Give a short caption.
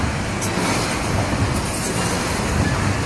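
Automatic welded wire mesh machine making galvanized mesh in rolls, running with a steady dense mechanical clatter and hum.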